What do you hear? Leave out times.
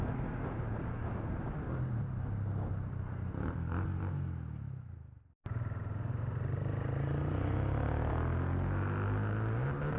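Suzuki Gixxer's single-cylinder engine running through a replica Akrapovic aftermarket exhaust while riding, its exhaust note climbing in pitch as it accelerates several times.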